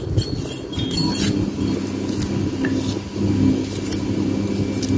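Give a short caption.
Metal spoon and fork scraping through compost and clinking against each other as potting compost is spooned from a plastic bag into a plastic pot.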